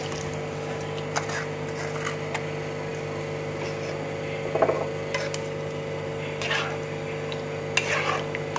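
Metal spatula scraping and stirring through thick milk and curd in a kadai, with scattered light scrapes and clinks against the pan. A steady low hum runs underneath.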